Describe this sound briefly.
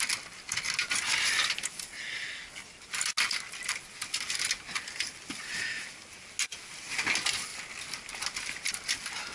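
Hands working wiring inside a heat pump's sheet-metal control box.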